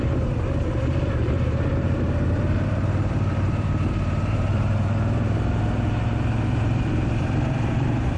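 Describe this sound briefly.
Moto Guzzi V7 III Racer's air-cooled transverse V-twin running under way, its engine speed rising and falling gently as the motorcycle is ridden.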